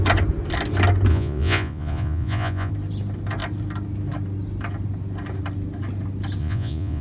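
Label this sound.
wrench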